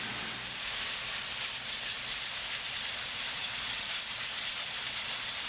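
Union Pacific Big Boy 4014, a 4-8-8-4 articulated steam locomotive, hissing steam steadily while it stands with steam up.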